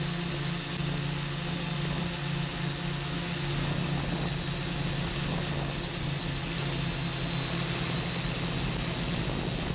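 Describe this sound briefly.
Eight brushless motors and 10-inch propellers of a 3D-printed octocopter in flight, heard from its onboard camera.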